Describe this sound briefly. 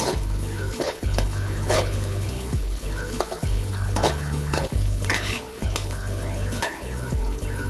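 Chopped garlic and onion sizzling in hot oil in a metal wok while a metal spoon stirs them, scraping and clinking against the pan many times. A low hum runs underneath and breaks off now and then.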